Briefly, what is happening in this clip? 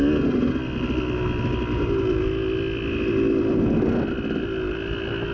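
Dirt bike engine on an off-road trail, its revs rising and falling again and again as the throttle is worked.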